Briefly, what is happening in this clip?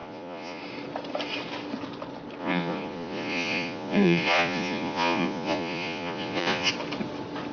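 Close-miked eating sounds of a person chewing sushi: wet chewing and mouth noises with a few sharp clicks.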